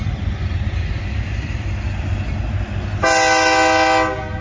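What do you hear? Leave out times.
Great Lakes Central Railroad diesel locomotive sounding its air horn for a grade crossing.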